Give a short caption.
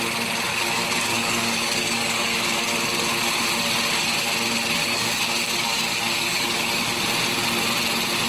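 Air ambulance helicopter running on the helipad with its rotors turning, a steady turbine whine and rotor noise.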